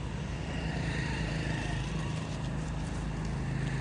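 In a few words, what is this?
vehicle engine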